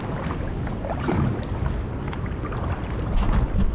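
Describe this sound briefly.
Kayak paddle strokes with water splashing and lapping against the hull, in an irregular run of splashes.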